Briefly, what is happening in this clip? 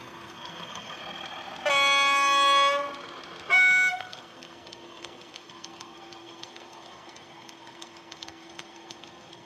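Soundtraxx Econami DCC sound decoder in a Bachmann OO-gauge Class 37 model playing the locomotive's diesel engine sound through its small speaker. The engine note swells and falls back.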